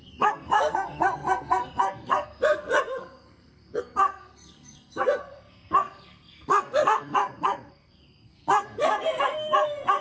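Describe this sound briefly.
A dog barking over and over, sometimes in single barks and sometimes in quick runs of barks.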